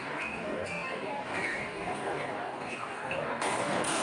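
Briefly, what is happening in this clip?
Badminton rally in a large hall: rackets striking the shuttlecock with sharp hits at irregular intervals, under the voices of people around the court.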